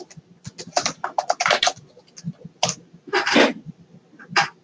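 Typing on a computer keyboard: irregular runs of clicks, with a louder clatter about three and a half seconds in.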